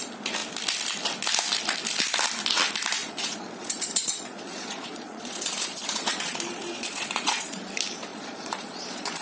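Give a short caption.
Dried ridge gourd being cracked and torn apart by hand: the dry shell crackles and crunches, with seeds and bits of shell dropping onto a hard floor, in many small clicks.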